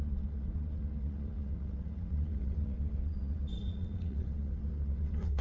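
Bajaj microwave oven running on full power, a steady electrical hum from its high-voltage transformer and freshly replaced magnetron as it heats a cup of water, a sign that the repair works. Near the end a sharp click as the door release is pressed, and the hum drops.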